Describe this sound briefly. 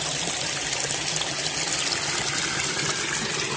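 Stream water running and splashing steadily over rocks and a bamboo-slat panai pari fish trap set in the flow.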